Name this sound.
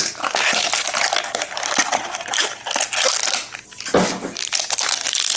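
shrink wrap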